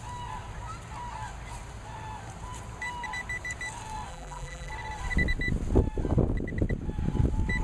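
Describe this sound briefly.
Metal-detecting pinpointer giving short runs of high beeps while the hole is re-checked for another target.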